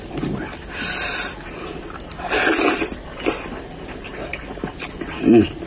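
Mouth sounds of someone eating rice and curry by hand: wet chewing and smacking, with two louder noisy smacks in the first half and a short low hum-like sound near the end.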